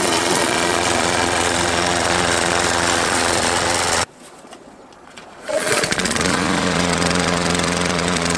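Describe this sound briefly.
Gasoline walk-behind lawn mower's single-cylinder engine running steadily while cutting grass.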